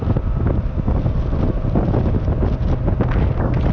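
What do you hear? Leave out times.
Wind buffeting the microphone in an open-top 1972 Porsche 914-6 cruising at steady speed, over the drone of its 2.7-litre twin-plug air-cooled flat-six engine.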